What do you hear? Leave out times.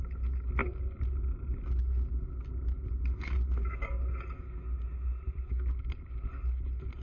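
Mountain bike ridden fast over a dirt singletrack, heard through a bike-mounted GoPro: a steady heavy wind rumble on the microphone with tyre noise over the ground. Sharp rattles and knocks come from the bike over bumps, a few of them standing out.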